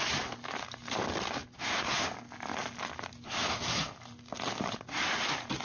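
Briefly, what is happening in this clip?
Dry dirt, paper confetti and small plastic gems crunching and crinkling as the pile is stirred, in irregular bursts with brief pauses between them.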